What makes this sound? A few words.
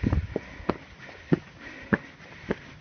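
footsteps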